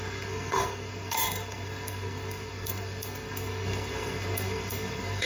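Whisk and mixing bowl knocking three times, about half a second in, at a second and a half, and near the end, as milk is worked into pancake batter. A steady low hum runs underneath.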